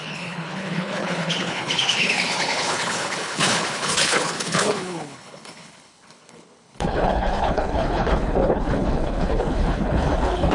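A rally car's engine revs up as it comes on, then the car crashes into a pile of logs about three and a half seconds in with a loud bang, and there is a second hit about a second later. After a short lull comes a loud, steady rumble of engine and road noise from inside a rally car's cabin, with scattered knocks.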